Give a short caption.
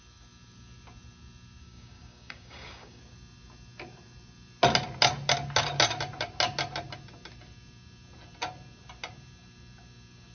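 Scattered metal clicks and knocks as a steel carpenter square is set and clamped against a sawmill head saw's shaft collar and frame.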